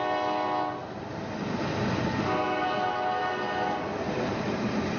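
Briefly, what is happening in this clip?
Rolling rail noise of a passing freight train fades away.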